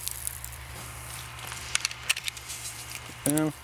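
A foam cannon being fitted to a pressure-washer gun: several light clicks and handling sounds in the first half, over a steady low hum. A short spoken word comes near the end.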